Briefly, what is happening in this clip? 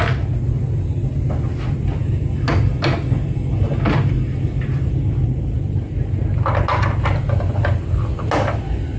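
Irregular knocks and clicks of PSD speaker cabinets and their metal rigging frames being handled and fitted together.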